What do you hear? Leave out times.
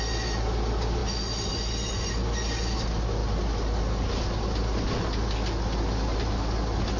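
TGK2 shunting diesel locomotive heard from inside its cab: the diesel engine runs with a steady low drone as the locomotive rolls along yard track.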